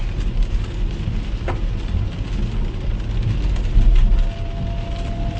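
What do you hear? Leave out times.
Steady road rumble and tyre noise of an electric car (MG ZS EV) driving on a rain-soaked road, heard from inside the cabin, with rain on the car and no engine sound.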